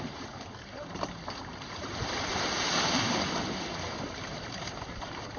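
Wind blowing on the microphone over small waves washing against a sandy shore, the wind swelling to a gust about halfway through.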